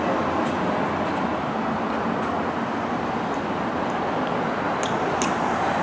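Heavy city traffic: a steady wash of engine rumble and road noise, with two sharp clicks a little after four and a half seconds in.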